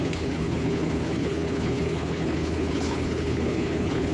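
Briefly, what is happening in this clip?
Steady mechanical hum of a running household appliance, such as a fan or air conditioner, with several low steady tones. A few faint light clicks of eating at the table.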